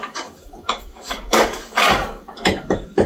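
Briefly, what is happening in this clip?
Irregular clicks, taps and knocks of hands and a screwdriver working wires into a terminal block inside an inverter's wiring compartment.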